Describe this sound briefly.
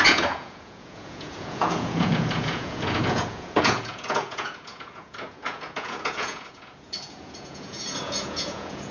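An old wooden door being rattled and pushed, its bolt or latch clicking and the wood knocking and scraping, in several short bursts of clatter.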